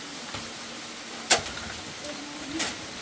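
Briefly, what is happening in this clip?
Hand digging tools, a hoe or pick and shovels, striking stony earth.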